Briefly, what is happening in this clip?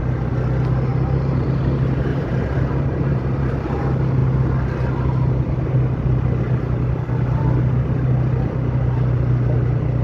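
A motor vehicle running steadily: a constant low engine drone over an even rushing noise.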